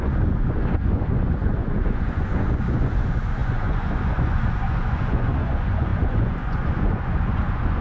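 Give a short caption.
Steady, loud wind rush on the microphone of a camera riding along on a racing bicycle at speed.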